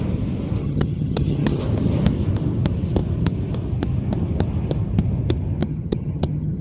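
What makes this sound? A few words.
boxing punches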